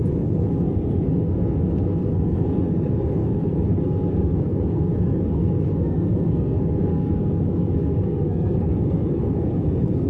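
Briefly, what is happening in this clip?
Steady cabin roar of an Airbus A321 airliner in flight, from jet engines and airflow, heard from a seat over the wing during the approach to land. The noise is deep and even, with a faint steady whine held under it.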